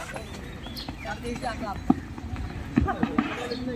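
Voices of people calling out during an outdoor kho-kho game, with a few sharp knocks about two and three seconds in.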